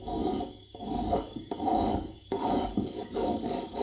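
Metal hand file rasping in repeated strokes, about six, across the end of a copper wire resting on a wooden block, shaping the wire to a point for a homemade fishing hook.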